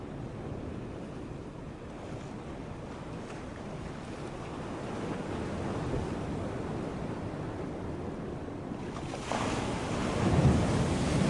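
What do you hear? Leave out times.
Sea washing against the shore's concrete tetrapods, mixed with wind buffeting the microphone.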